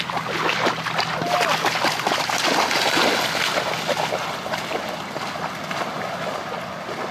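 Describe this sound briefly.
Sloshing and splashing of wading through shallow marsh water among dry cattail reeds, in two bouts with a pause between, over a steady low hum.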